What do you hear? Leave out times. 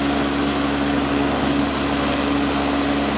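Royal New Zealand Air Force AgustaWestland A109 helicopter running on the ground, its turbine engines and main rotor turning at a steady pitch before lift-off. A loud, unchanging whine and rotor hum.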